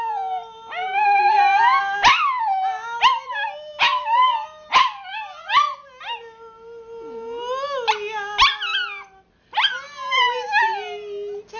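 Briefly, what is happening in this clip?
Rat terrier howling along to a woman's singing: long, wavering, glidingly pitched howls broken by short pauses, with her voice holding lower, steadier notes beneath them.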